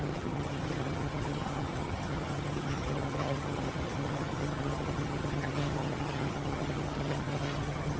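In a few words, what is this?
welding arc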